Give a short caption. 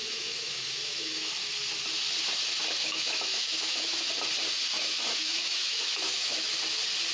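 Shredded vegetables sizzling in hot oil in a metal kadai while a wooden spatula stirs and scrapes them.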